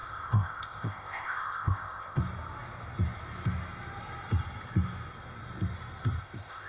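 Repeated low, dull thumps, about two a second and fairly even, over the steady murmur of a gym crowd.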